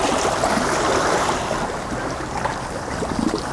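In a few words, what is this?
waves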